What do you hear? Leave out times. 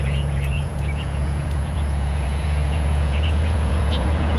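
Wild songbirds chirping in quick, scattered bursts, over a loud, steady low rumble and a thin, steady high whine.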